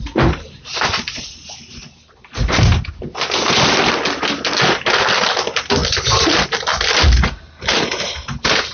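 Thumps and knocks of people climbing and jumping about on a wooden bunk bed, with scuffing and rustling in between; the heaviest thumps come about two and a half seconds in and again near the end.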